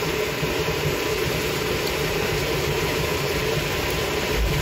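Steady low hiss, even throughout, with a faint hum underneath.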